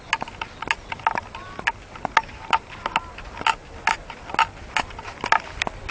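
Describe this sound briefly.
Footsteps walking along a path.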